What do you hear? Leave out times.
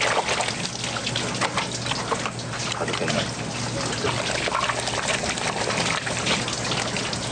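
Tap water running hard and splashing steadily into a basin.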